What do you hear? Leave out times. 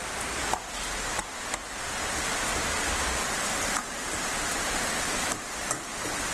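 Heavy rain pouring down as a dense, steady hiss, with a few faint clicks.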